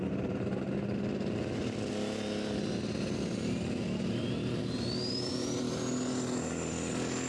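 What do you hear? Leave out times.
A Ford super stock pulling tractor's turbocharged engine at full throttle on a pull.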